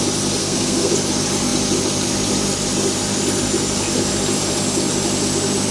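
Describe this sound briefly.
Aquarium pump running with a steady electrical hum and a light watery hiss. A faint high tone rises slowly in pitch throughout.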